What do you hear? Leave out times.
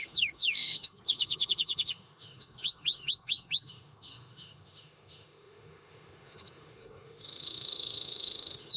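Domestic canary singing in bouts: long rolling trills of rapidly repeated high notes, broken by a few harsher noisy notes, with short pauses between phrases.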